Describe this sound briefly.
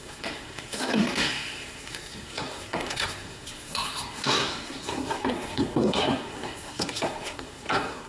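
Hand tools and metal parts clinking and knocking in an engine bay: a string of irregular sharp clicks and clanks with brief rustling between them.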